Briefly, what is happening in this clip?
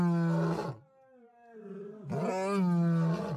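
Male lion roaring.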